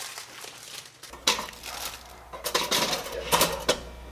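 Foil pastry wrapper crinkling and tearing open, then several sharp clicks and clacks in quick clusters.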